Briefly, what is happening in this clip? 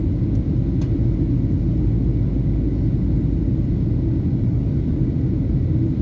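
Steady low rumble of an airliner's engines and cabin noise heard from inside the passenger cabin.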